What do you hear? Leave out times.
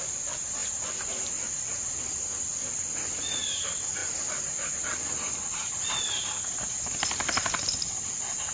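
Steady high-pitched drone of insects.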